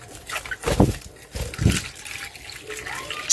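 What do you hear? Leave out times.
Budgerigars in an aviary: scattered short chirps and a brief burst of chatter, among light clicks and wing flutters.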